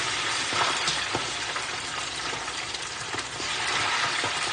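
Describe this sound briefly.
Raw, unbreaded chicken wings deep-frying in a pot of hot oil: a steady, dense bubbling sizzle that swells a few times as more wings are lowered in with tongs.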